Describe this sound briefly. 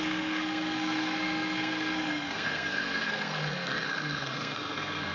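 Ninja countertop blender's motor running loudly at a steady pitch.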